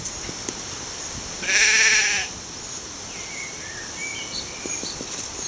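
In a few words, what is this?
sheep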